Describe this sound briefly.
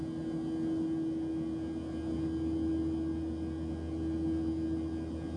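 Steady in-flight cabin drone of a Boeing 737-700, heard from a window seat beside its CFM56-7B turbofan engine: a low rumble with a constant hum over airflow noise.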